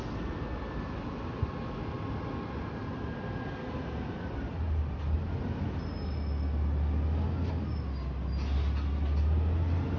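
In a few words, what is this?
garbage truck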